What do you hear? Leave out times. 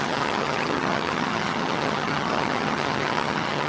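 Small mountain stream splashing over a little cascade into a pool, a steady rush of water.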